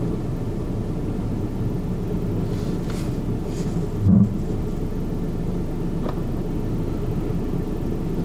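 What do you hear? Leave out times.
Steady low rumble of a car driving, heard from inside the cabin.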